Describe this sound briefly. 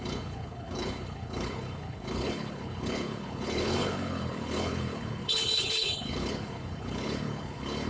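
Freshly rebuilt Honda Super Cub C50 single-cylinder four-stroke engine kick-started and running, revs rising and falling.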